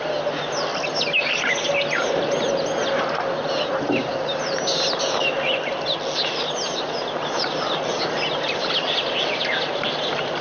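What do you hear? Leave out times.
A chorus of many wild birds chirping and trilling over one another.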